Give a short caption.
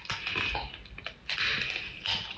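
Crab shell cracking and snapping under the fingers, dozens of short sharp cracks as a whole crab is broken apart by hand: the top shell pried off and the legs twisted from the body.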